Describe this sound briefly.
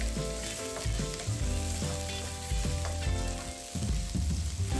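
Sliced red onions and garlic sizzling in hot oil in a wok, stirred with a wooden spoon.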